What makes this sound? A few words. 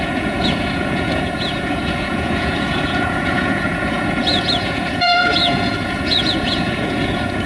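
train horn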